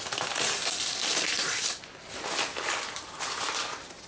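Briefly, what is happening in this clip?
Packing material crinkling and rustling in bursts as it is pulled off and crumpled away from a new electric guitar.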